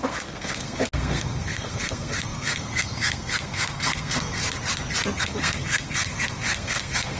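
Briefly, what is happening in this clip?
Chickens clucking on and off.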